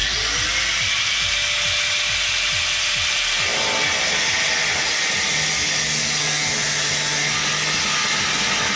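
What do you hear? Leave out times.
A power tool cutting through rusted car-body sheet metal, running steadily with a loud hiss.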